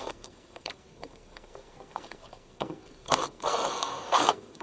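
Cordless driver with a socket bit spinning out the bolts that hold the air filter base and carburetor on a Briggs & Stratton 500E engine: a short run a little past three seconds in, then a longer run of nearly a second. Light clicks and taps of the tool on the bolts come in between.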